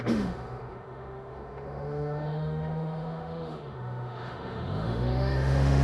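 Road traffic: a motor vehicle's engine holds a steady note, then drops away about three and a half seconds in, and a louder vehicle accelerates close by, its engine note rising toward the end. A few sharp knocks come just under half a second in.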